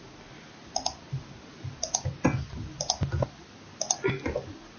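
Scattered clicks of a computer keyboard and mouse: single presses and short clusters of a few, separated by quiet gaps.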